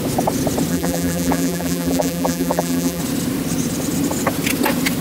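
Dry-erase marker writing on a whiteboard: faint, short squeaks and taps as the letters are written, with a sharper tap about four and a half seconds in.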